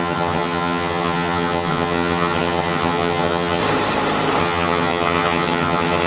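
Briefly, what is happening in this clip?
Small boat's outboard motor running steadily under way, with rushing water and wind hiss.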